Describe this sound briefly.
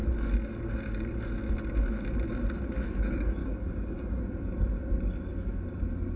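Bicycle ride heard from a bike-mounted camera: wind buffeting the microphone and tyres rumbling over the path.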